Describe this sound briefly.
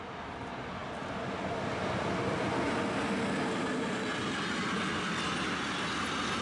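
Freight train passing close by on the line above.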